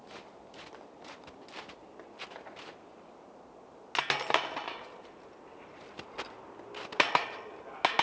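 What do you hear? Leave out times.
Footsteps in snow and scattered light knocks as disc golf discs are putted and picked up.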